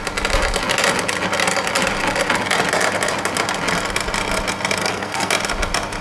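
Horizontal 707 slow juicer running: a steady low motor hum with dense crackling and grinding as its auger crushes the finely ground rose hip seed particles in the thick puree.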